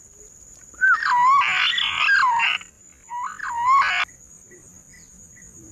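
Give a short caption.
Green pigeons (punai) calling: two wavering, warbling whistled calls.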